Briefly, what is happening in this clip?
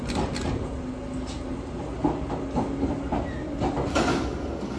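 381-series limited express electric train heard from inside the car, pulling away and running.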